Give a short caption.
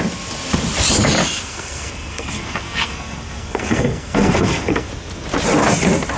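A mini fridge being picked up and carried to a pickup truck: several knocks and thumps from its casing and the handling, with scraping and shuffling in between.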